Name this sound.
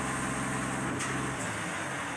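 garbage truck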